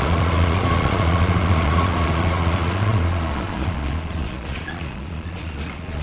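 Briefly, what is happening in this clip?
Class 66 diesel locomotive approaching with a freight train.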